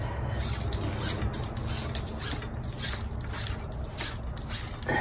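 Rope being pulled by hand through a small sailing pulley block of a 6:1 downhaul: an uneven run of short, high rasps and clicks, two or three a second, as the rope slides over the sheave and the block is handled.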